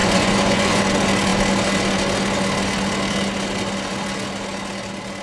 Saint-Sulpice-sur-Risle, France - Manufacture Bohin
Son d'une machine à la manufacture Bohin, Zoom H6, micros Neumann
5 March 2014